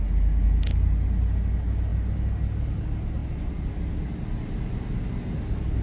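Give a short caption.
A truck driving slowly, heard from inside the cab: a steady low rumble of engine and road noise that swells and eases a little as it goes.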